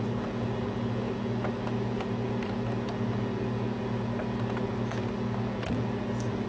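Steady low hum and room noise, with a few faint ticks and one sharper click about six seconds in.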